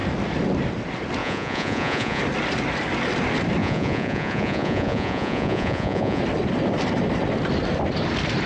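Wind rushing over the microphone of a camera on a moving road bike, with the hiss of tyres on tarmac mixed in: a steady, loud, noisy rush.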